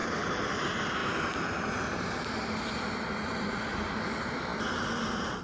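Gas-canister camping stove burner running at full flame with a steady hiss, dying away near the end as its valve is closed.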